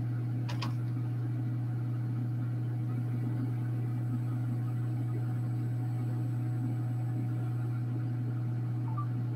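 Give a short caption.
Steady low hum of room background.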